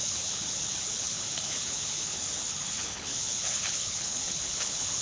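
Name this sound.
insect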